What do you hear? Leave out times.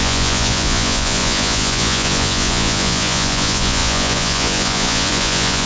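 Steady, even rush of falling water from a waterfall about 25 metres high, heard close up.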